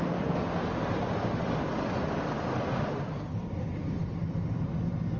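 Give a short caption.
Bugatti Veyron's quad-turbocharged W16 engine running at low speed in city traffic.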